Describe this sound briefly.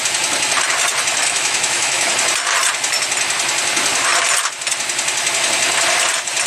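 Automatic vial filling and crimping machine running: a dense, continuous clatter of glass vials knocking against each other and the rotary feed table, over the machine's rattling mechanism.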